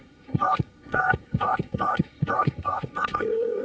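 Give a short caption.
Touch-tone telephone keypad being dialed: a couple of single key beeps.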